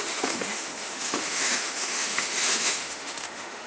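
Packaging rustling and crinkling, handled irregularly, as a wrapped charger and cable are lifted out of a cardboard box, with a sharp knock right at the start.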